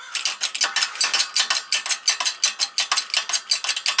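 Shop press working to push a freshly pressed-in wheel bearing back slightly, so that its retaining clip can seat. The press gives a fast, even metallic clicking, about nine clicks a second.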